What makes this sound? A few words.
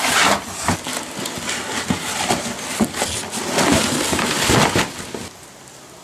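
cardboard box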